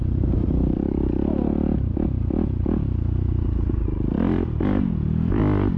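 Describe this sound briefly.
Yamaha YZ250F's single-cylinder four-stroke engine revving while the bike is ridden, its pitch rising and falling again and again with the throttle. Scattered knocks and rattles run through it.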